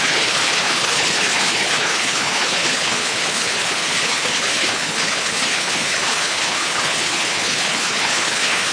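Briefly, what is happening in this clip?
Steady loud rush of falling water, with faint voices behind it.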